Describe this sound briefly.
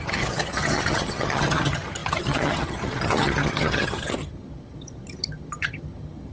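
Wheels of rolling suitcases rattling over a paved path, with footsteps.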